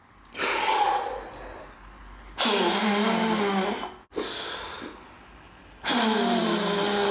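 A man blowing hard at a burning windproof storm match: four forceful blows, the second and last the longest, with his voice sounding through some of them. The flame does not go out.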